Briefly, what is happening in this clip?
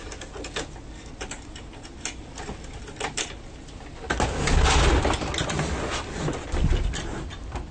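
Small clicks and taps of hands working at a laser printer's circuit board and cable connectors.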